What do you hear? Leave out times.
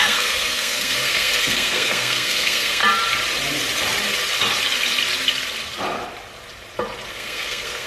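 Food sizzling in hot oil in a stainless steel pot while it is stirred with a wooden spoon, with occasional knocks of the spoon against the pot.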